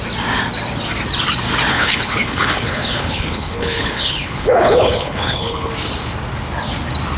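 Dogs at play on grass, with one short bark about four and a half seconds in. Birds chirp faintly in the background.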